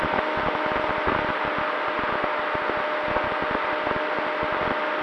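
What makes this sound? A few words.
RC plane motor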